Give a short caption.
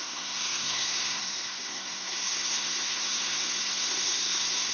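Takamaz XV-3 vertical CNC lathe machining small metal toy car wheels. A steady hiss of coolant spray and cutting runs over a faint steady whine from the spindle and tooling.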